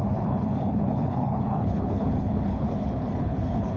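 Steady low rumble inside a Nottingham Express Transit tram's passenger saloon, holding an even level throughout.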